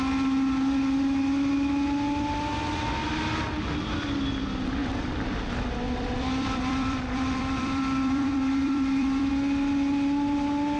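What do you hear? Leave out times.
Legend car's Yamaha four-cylinder motorcycle engine racing at full throttle, heard from inside the cockpit.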